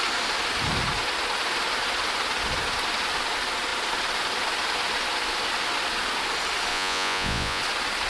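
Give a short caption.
Steady hiss of background room noise picked up by an open microphone, with a faint steady hum and a few soft low bumps scattered through.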